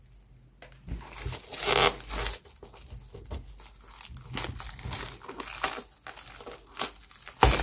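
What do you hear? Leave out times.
Plastic parcel wrapping and packing tape crinkling and tearing as a utility knife slits the package open and hands pull at it.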